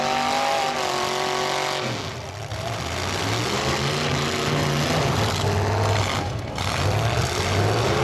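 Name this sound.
car engine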